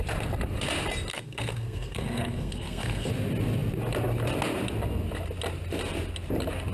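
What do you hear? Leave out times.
Handling noise from a rifle-mounted camera as a soldier moves at a run: irregular knocks, clicks and rattling of the rifle and kit, with footfalls, over a low rumble.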